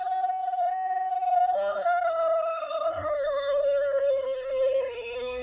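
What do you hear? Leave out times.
Outdoor warning siren wailing.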